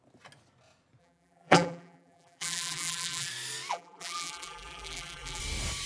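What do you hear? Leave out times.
Hand-held power tool working on the car's frame, running in short stretches as a steady whine over a hiss. A single sharp knock.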